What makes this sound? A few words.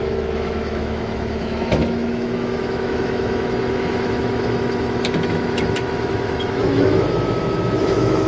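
skid steer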